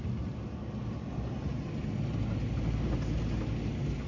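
Vehicle engine and road noise heard from inside the cab while driving slowly: a steady low rumble that swells a little in the middle.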